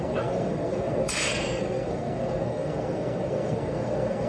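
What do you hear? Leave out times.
Sledgehammer striking a handled top tool held on a red-hot axe blank on an anvil.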